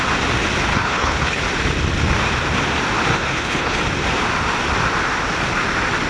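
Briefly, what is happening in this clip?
Steady rush of wind and road noise from a 4x4 off-road vehicle driving over flat gravel desert, heard through a camera mounted outside the body, with the wind buffeting the microphone.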